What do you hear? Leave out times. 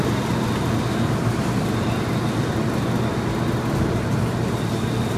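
Steady low hum of supermarket refrigerated display cases and store machinery, with a faint high whine that comes and goes.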